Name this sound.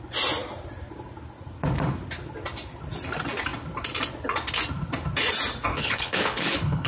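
drum kit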